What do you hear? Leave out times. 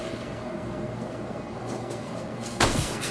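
Cardboard shipping box and foam packing sheet being handled: a brief rustle early.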